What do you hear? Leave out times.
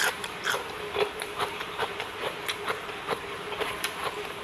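A person chewing and crunching food.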